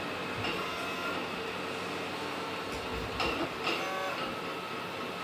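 A Fusion3 3D printer running. Its stepper motors give short whines that keep changing pitch as the print head moves, over a steady mechanical whir.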